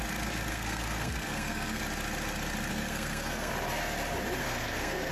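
BMW 118i's N46 2.0-litre four-cylinder petrol engine idling, then revved up and let fall back down in the second half.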